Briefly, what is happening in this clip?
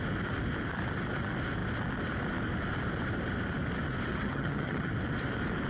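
Motorcycle cruising at road speed: a steady, loud rush of wind over the microphone mixed with engine and road noise.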